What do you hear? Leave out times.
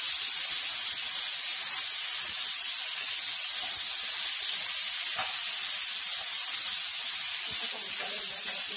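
Chicken breast strips sizzling in a nonstick frying pan, a steady hiss, as a spatula stirs and turns them.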